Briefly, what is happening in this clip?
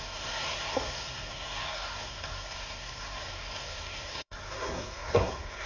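Ground beef sizzling in a hot pot, with a wooden spatula knocking and scraping against the pot as the meat is broken up.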